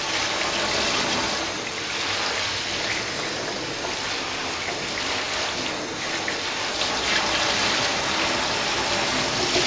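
Shower running, steady spray of water falling into a bathtub and over potted cacti, drenching them through.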